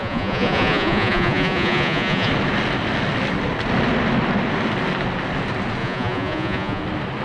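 Steady rushing noise of wind and an open wood fire, with a few faint crackles.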